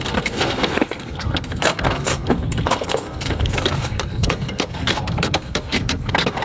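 Rapid, irregular clacks and knocks of ammunition crates and their contents being handled and set down, growing busier after a couple of seconds, over a low wind rumble on the microphone.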